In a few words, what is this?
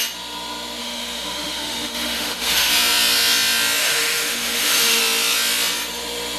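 bench grinder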